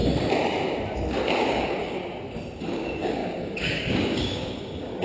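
Squash rally: the rubber ball struck by rackets and smacking off the court walls, a sharp knock every second or so, with players' footfalls on the wooden floor.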